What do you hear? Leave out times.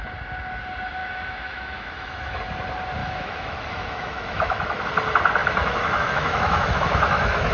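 A train approaching and passing.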